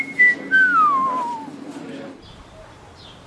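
A person whistling a short tune: a few held notes, then one long slide downward in pitch that fades out about one and a half seconds in. Soft, regular taps run underneath.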